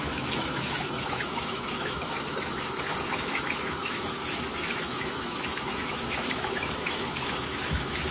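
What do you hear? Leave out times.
Bathtub faucet running, water pouring from the spout into the tub in a steady gush.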